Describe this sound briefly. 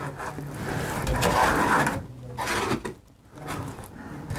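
Gloved hand smearing and pressing wet paper-pulp modeling clay (Celluclay) onto foam scenery, in a series of irregular rubbing, scraping strokes.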